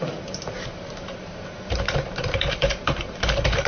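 Typing on a computer keyboard: a few faint key taps, then a quick run of keystrokes from about two seconds in.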